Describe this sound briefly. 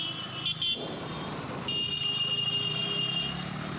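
Yamaha R15 V3 motorcycle engine running under way in traffic.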